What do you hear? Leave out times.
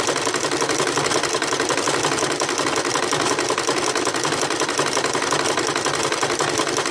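Electric sewing machine running steadily, its needle stitching a three-step zigzag through a coil of fabric-wrapped rope, a rapid, even clatter of needle strokes.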